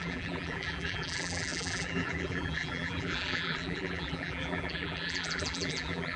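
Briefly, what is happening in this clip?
Wild birds calling steadily.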